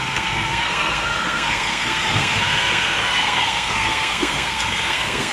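Milking parlour machinery running: a steady hiss of vacuum air with thin whistling tones over a low rumble, as teat cups are put on a cow.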